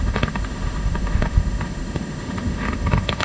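Scattered light clicks and ticks over a low steady rumble, with one sharp click about three seconds in.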